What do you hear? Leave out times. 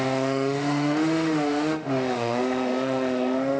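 Rock-crawler buggy engine revving hard under load as it climbs a steep rocky slope.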